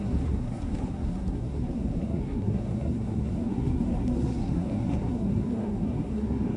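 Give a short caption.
Car cabin noise while driving.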